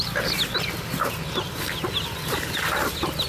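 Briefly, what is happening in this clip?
Newly hatched chicks peeping in quick, high chirps, with a broody hen clucking in the nest.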